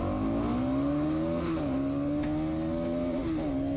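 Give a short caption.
Bajaj Pulsar NS200's single-cylinder engine at full throttle in a drag run.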